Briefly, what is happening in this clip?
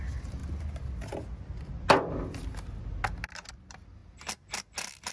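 Cordless power tool working a spark plug loose from the engine head, with clicks and knocks from the tools and plastic parts being handled.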